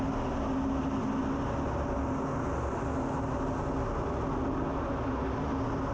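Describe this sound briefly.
Steady jet-engine and rushing-air noise inside an F-16 fighter's cockpit, with a constant low hum.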